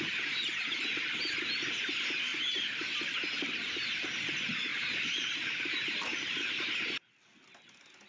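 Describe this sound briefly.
A large flock of young chickens cheeping continuously, a dense high-pitched chorus of chirps.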